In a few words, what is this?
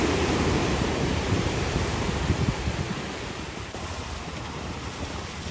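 wind and surf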